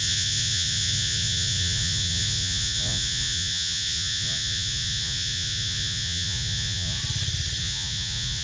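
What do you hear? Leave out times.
Steady insect chorus, a dense high-pitched buzz that holds level throughout, with a low rumble underneath.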